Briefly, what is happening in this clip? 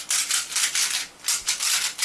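Rubik's Cube being turned at speed-solving pace: rapid runs of plastic clicks as the layers turn, in bursts broken by short pauses.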